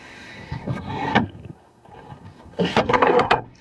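Goose Gear sleeping panels being slid into place in a truck canopy camper. A scraping slide builds and ends in a sharp knock about one and a half seconds in; then a louder rattling slide with a few clunks comes near the end.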